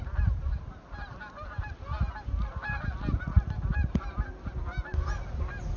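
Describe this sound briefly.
A flock of birds calling busily, many short overlapping calls, over the gusty low rumble of wind on the microphone in a snowfall.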